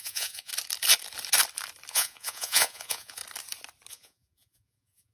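Foil wrapper of a Donruss Elite football card pack being torn open and crinkled by hand: a run of sharp crackles that stops about four seconds in.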